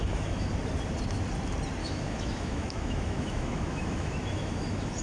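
Steady outdoor background hum with a few faint, short bird chirps scattered through it.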